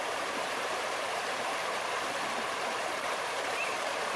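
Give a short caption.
Shallow river flowing over a stony bed, a steady rush of water.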